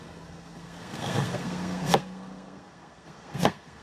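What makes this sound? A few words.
knife chopping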